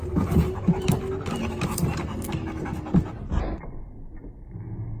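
Dog panting, with a few loud, sharp thumps in the first three seconds; about three and a half seconds in, the sound turns quieter and duller.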